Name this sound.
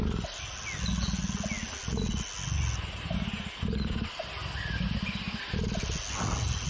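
leopard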